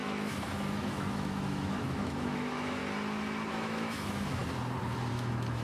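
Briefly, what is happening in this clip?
Subaru Impreza WRX STI's turbocharged flat-four engine driven hard, heard from inside the cabin: the pitch climbs through each gear and drops at every shift or lift, over and over.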